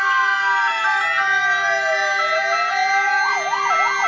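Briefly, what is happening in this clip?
Several ambulance sirens sounding together. Slow rising-and-falling wails overlap a two-tone siren stepping between two notes.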